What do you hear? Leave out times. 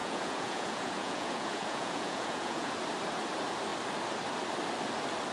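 Fast-flowing river water rushing over rocks: a steady, even roar of running water.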